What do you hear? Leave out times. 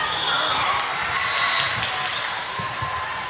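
Indoor volleyball play on a hardwood court: repeated dull thumps of ball contacts and footfalls, and sneakers squeaking, with players' calls and crowd chatter echoing in a large gym.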